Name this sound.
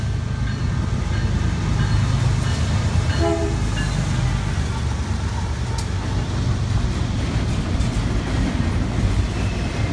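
freight train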